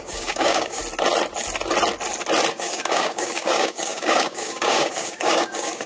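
Manual pull-cord food chopper being pulled over and over, its blades spinning through garlic and onion in the plastic bowl: a rapid run of strokes, about three a second, that stops just before the end.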